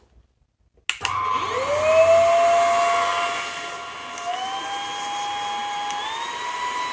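AOLOKO cordless stick vacuum's motor switched on with a click about a second in, whining up to speed. Its pitch steps up twice as it is switched through its three speed settings, then it winds down shortly before the end when switched off.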